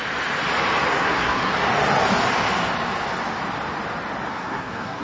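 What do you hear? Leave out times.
A car passing by.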